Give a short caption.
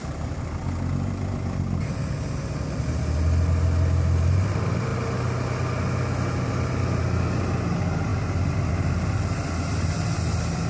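Mitsubishi Fuso six-wheel dump truck's diesel engine running while the truck tips its bed to dump a load of soil. The engine revs up at times and idles between.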